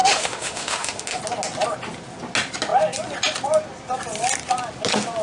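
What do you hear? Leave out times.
Plastic card sleeves and top loaders clicking and rustling as trading cards are handled.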